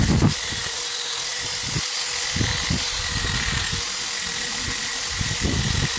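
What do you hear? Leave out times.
A homemade grinder's spinning abrasive disc grinds rust off a steel tap wrench clamped in a vise, running as a loud, steady whine with a grinding hiss.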